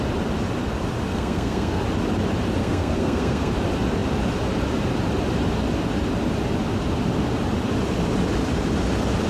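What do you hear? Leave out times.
Hurricane wind heard from inside a house: a steady, low rush, dulled by the walls and windows.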